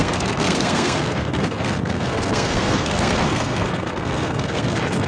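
Blizzard wind blowing hard across the microphone: a loud, steady rushing noise.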